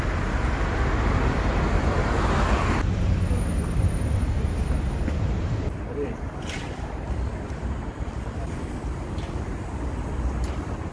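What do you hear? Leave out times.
Outdoor street ambience.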